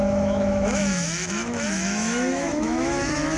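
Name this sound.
motorcycle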